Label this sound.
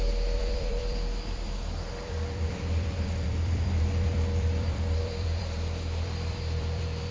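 auger feeder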